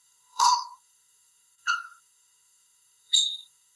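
African grey parrot giving three short calls: a sharp, loud call about half a second in, then two brief whistled notes, the last one higher in pitch.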